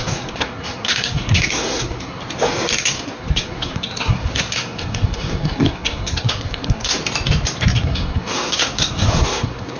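Close-up eating sounds: noodles slurped in short hissy pulls and chewed, amid many small clicks and cracks from chopsticks and crab shells being pulled apart.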